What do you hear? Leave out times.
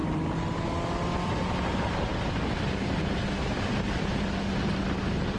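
Open-cockpit race car at speed, heard from the driver's seat: heavy wind noise on the microphone over the engine.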